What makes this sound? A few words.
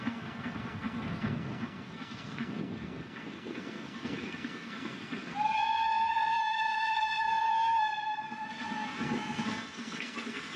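steam train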